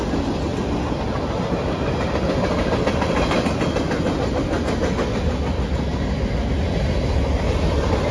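Freight train of tank cars and covered hopper cars rolling across a trestle close overhead: loud, steady wheel noise on the rails, with clicks of wheels over rail joints through the middle.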